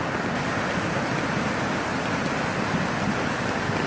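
Brown floodwater from an overflowing stream rushing and churning over its banks and across a road: a steady, even rush of moving water.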